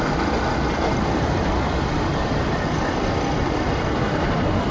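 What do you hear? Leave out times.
Motorcycle riding at a steady, moderate speed, heard from a handlebar-mounted camera: an even rush of wind and road noise over the running engine, with no change in pace.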